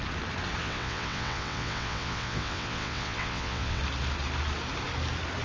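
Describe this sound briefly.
Heavy rain falling steadily on a flooded street and pavement, with water pouring off a roof edge and splashing onto the ground: an even, unbroken hiss.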